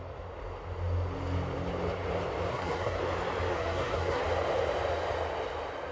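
A passenger train passing by: its rumble swells to a peak about three and a half to four and a half seconds in, then fades.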